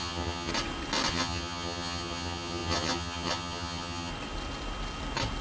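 Tefal steam iron being pushed over thick fabric: scattered short clicks and knocks, some in quick pairs, over a steady hiss.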